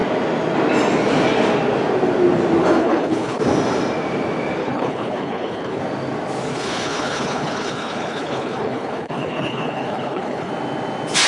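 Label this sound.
subway train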